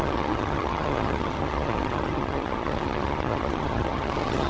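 Wind noise on the microphone of a moving e-mountain bike on a road: a steady, heavy rushing rumble with no engine tone.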